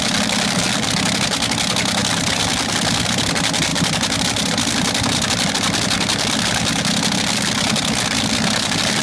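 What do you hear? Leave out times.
Supercharged, nitromethane-burning engine of an AA/FD fuel dragster cackling at a steady idle, with no revving.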